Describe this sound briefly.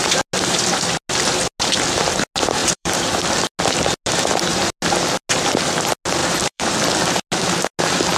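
Steady rain pattering on the camera and the wet pavement, an even hiss.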